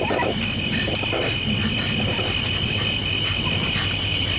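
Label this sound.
honey badger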